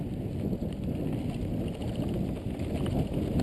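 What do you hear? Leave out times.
Mountain bike riding fast over a dirt trail, heard from a GoPro on the bike or rider: steady rushing noise from wind and tyres, with frequent rattles and knocks as the bike goes over bumps.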